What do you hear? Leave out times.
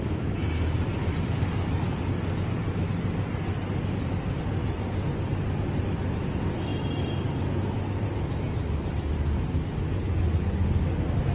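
Vehicle engine idling with a steady low rumble.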